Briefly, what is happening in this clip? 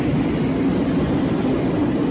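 A CAF-built Bucharest Metro train pulls out of the underground station.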